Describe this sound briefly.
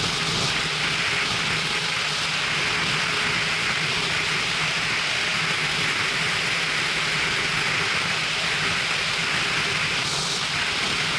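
Wind rushing over the microphone of a Kawasaki Ninja 300 riding at speed, a steady hiss, with the bike's parallel-twin engine droning faintly underneath.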